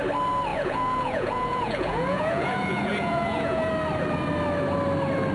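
Fire squad truck's siren on an emergency run. It cycles in a fast yelp for about the first two seconds, then switches to a wail that rises and falls away slowly.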